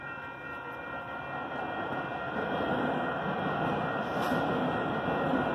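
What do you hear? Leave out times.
Level-crossing warning bells ring steadily while a light rail train passes over the crossing.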